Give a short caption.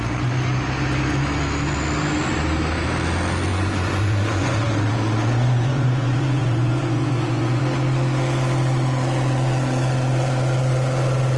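John Deere 4430 pulling tractor's turbocharged diesel under full throttle on a pull.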